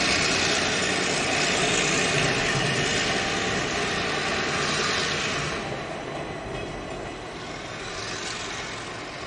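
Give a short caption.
Diesel locomotive of a freight train pulling away, its engine running steadily over the noise of the train rolling on the rails.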